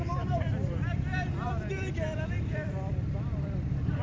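A pickup truck engine running with a steady low rumble, with people talking over it.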